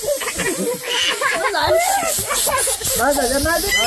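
Aerosol party snow-spray cans hissing in continuous sprays, with voices calling over them.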